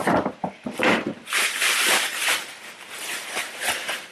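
Thin plastic shopping bag rustling and crinkling as hands dig through it, with a sharp crackle about a second in.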